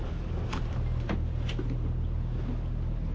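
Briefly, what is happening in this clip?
Boat engine idling with a steady low hum.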